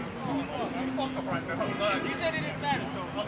W 42nd St, New York, NY, USA - Ping Pong at Bryant Park
A ping pong match at Bryant Park.